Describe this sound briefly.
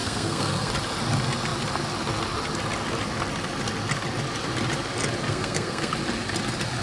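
Model train running on its track: a steady whir with faint, irregular clicks from the wheels on the rails.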